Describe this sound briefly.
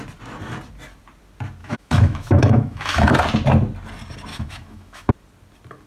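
Cordless drill/driver whirring in several short bursts as it drives screws into the angle grinder's housing, with clicks and knocks of parts being handled in between.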